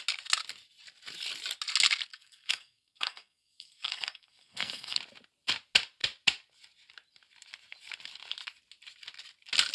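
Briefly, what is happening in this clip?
Clear plastic toy packaging crinkling and rustling as it is handled and torn open.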